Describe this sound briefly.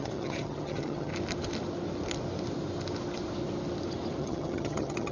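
Two cats crunching dry kibble: scattered short, sharp crackles over a steady low background rumble with a constant hum.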